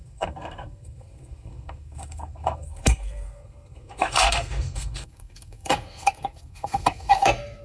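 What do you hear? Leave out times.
Scattered clicks and metallic clinks of hand tools, needle-nose side snips and a screwdriver, handled against the sheet-metal top of an electric water heater.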